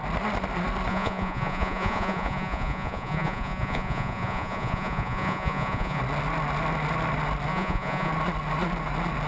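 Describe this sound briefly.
HPR CT04 radio-controlled offshore catamaran's motor running at speed under a steady rush of spray and water along the hull.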